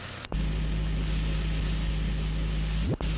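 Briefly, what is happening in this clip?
Old film soundtrack noise: a steady hiss.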